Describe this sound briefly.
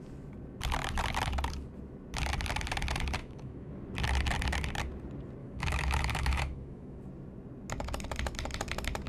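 Stock Epomaker MiniCat64 stacked-acrylic mechanical keyboard being typed on, with stock Drop Holy Panda tactile switches, XDA PBT keycaps and dry, unlubed stabilizers. A few separate keypresses come first.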